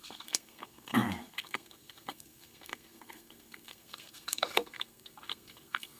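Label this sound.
chewing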